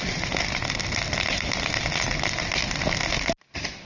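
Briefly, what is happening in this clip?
A heap of freshly cut green cannabis plants burning, with dense, irregular crackling and popping.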